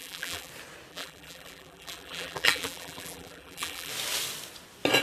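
Dry straw chaff rustling and scraping as it is scooped up by hand off the floor and pushed into a woven wicker basket, with two louder scrapes about two and a half and five seconds in.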